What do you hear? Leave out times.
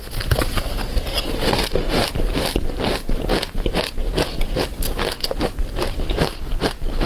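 Shaved ice being chewed close to the microphone.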